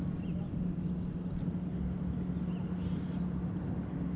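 Steady low hum of a boat motor running, with the fast, even ticking of a spinning reel being cranked as a fish is reeled in.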